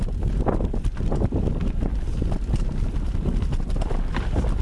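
Mountain bike riding down a rough dirt singletrack: a steady rumble from the tyres with irregular rattles and knocks as the bike bounces over bumps, and wind buffeting the microphone.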